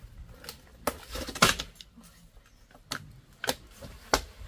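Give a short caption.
Scattered sharp clicks and crackles as a jackfruit is gripped and pulled off its short stalk on the tree trunk.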